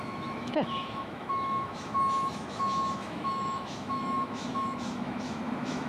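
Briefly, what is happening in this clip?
Garbage truck backing up.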